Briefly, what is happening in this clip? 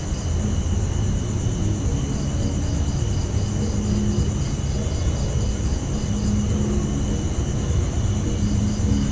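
Night ambience of crickets and other insects chirping steadily.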